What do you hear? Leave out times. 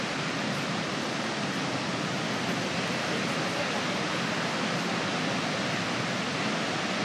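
Niagara's Horseshoe Falls: a steady, even rush of falling water.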